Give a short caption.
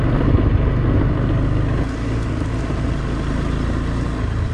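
Motorcycle engine running at low speed on a rough gravel track, its low note rising and falling as the rider works the throttle, over a steady rush of noise.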